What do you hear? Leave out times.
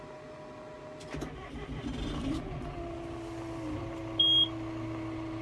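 John Deere tractor's diesel engine started from inside the cab.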